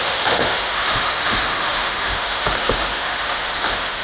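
Chopped tomatoes and onions sizzling steadily in hot olive oil in a frying pan, with a wooden spoon stirring and giving a few light scrapes and taps against the pan.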